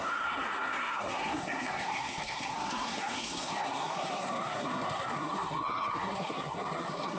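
Men shouting and calling out at a bullock-cart race, over a steady engine drone and rushing wind noise from a vehicle following close behind the cart.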